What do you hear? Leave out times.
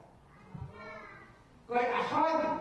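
Speech only.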